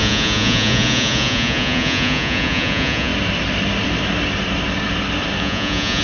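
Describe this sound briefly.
Fiori D90 SW water truck's diesel engine running as the truck drives about and its water cannon sprays, the engine pitch rising and falling slightly. A steady hiss lies over the engine note.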